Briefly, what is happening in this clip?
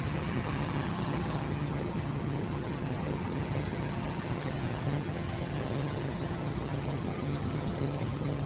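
Steady low rumble of a New York City subway train running in the station, heard as an even, continuous noise.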